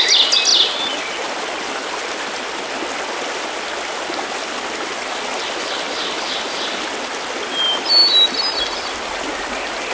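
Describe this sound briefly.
Steady rush of running water.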